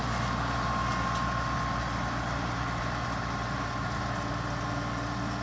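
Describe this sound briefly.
Compact tractor engine running steadily while it pulls a mini round baler baling hay, the baler's steady whine mixed in with the engine hum.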